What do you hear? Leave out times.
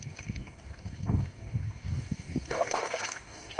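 Shallow muddy water sloshing and splashing as fish are caught by hand in a drained rice paddy, with a few sharp knocks.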